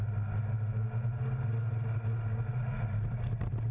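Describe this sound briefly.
Arctic Cat Wildcat Sport side-by-side's twin-cylinder engine running steadily under way on a dirt trail, heard from inside the cab.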